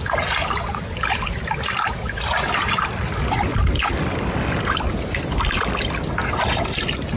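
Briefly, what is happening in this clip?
Hands groping and sloshing through shallow muddy pond water: irregular small splashes and wet squelches.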